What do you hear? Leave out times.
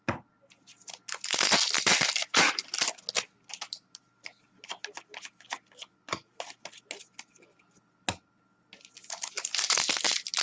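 Trading-card packs being torn open.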